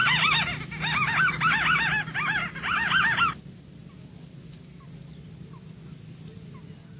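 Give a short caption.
White-browed crake calling.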